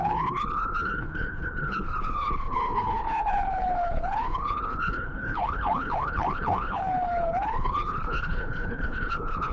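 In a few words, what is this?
siren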